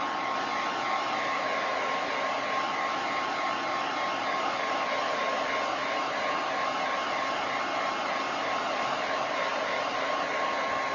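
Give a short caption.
Handheld hair dryer running steadily: a constant rush of air with a steady high motor whine.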